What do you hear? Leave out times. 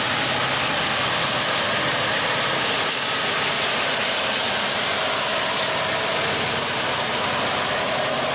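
Diesel-electric freight locomotives, an EMD SD70ACC leading Union Pacific GE AC44CW units, working under load as they approach and pass with exhaust smoking.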